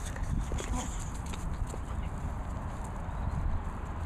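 Dogs playing with soft toys on grass: scattered light knocks and rustles, most in the first second, over a steady low rumble on the microphone.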